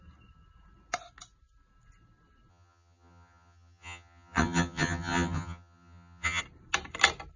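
Kitchen utensils knocking and clattering: two light clicks about half a second in, then a rattling clatter of about a second, then several sharp knocks, as a frying pan and cutlery are handled at a cooktop.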